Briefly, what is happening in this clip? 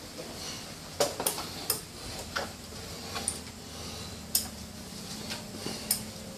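Irregular light clicks and taps, about a dozen spread unevenly through the stretch, over a faint steady hum: footsteps and handling noise from people walking through a house with a hand-held camera.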